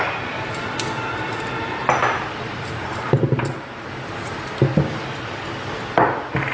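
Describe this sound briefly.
Ceramic figurines, a glass jar, a marble mortar and other small ornaments being lifted off a wooden stand and set down on a hard kitchen counter: a string of separate clinks and knocks at uneven spacing.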